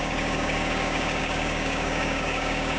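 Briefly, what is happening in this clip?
John Deere 1025R compact tractor's three-cylinder diesel engine idling steadily.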